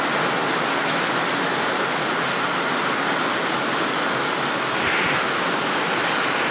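Steady rain: an even, continuous hiss of rain on corrugated metal roof sheets, with runoff splashing into plastic buckets.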